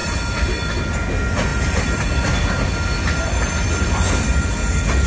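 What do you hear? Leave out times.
Freight train of hopper cars rolling past at speed: a steady rumble of steel wheels on rail, scattered clicks at the rail joints, and a thin steady high wheel squeal.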